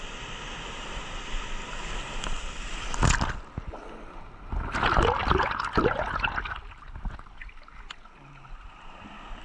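Shallow sea surf washing around and over a camera held at the waterline: the water rushes and gurgles against the microphone. About four and a half seconds in, a wave briefly submerges it in a loud surge lasting a couple of seconds.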